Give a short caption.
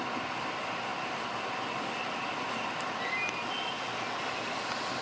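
Passenger train running along the line, heard from inside the carriage: a steady rush of wheel and track noise.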